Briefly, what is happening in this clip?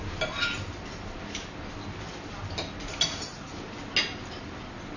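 Forks clinking and scraping on dinner plates while eating: irregular light clicks.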